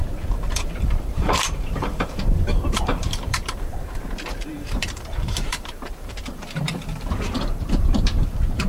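A raft of common eiders on the open sea, the drakes giving soft cooing calls, many short calls scattered over a low rumble of wind and water.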